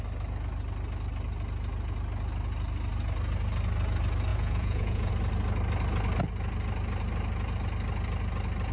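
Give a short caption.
A truck engine idling with a steady low hum.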